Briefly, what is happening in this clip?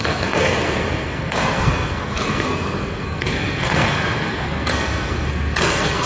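Badminton rally.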